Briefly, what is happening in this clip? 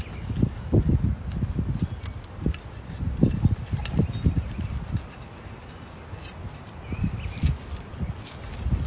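Hand trowel digging into mulched garden soil: irregular soft thuds and scrapes as soil and wood-chip mulch are dug and pushed aside, with a few sharper clicks.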